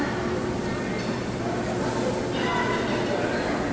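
Steady room noise of a busy buffet dining hall: a constant low hum under a wash of indistinct background voices.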